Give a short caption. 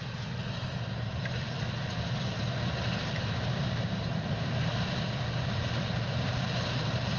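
Claas Lexion 780 combine harvester running under load while cutting wheat.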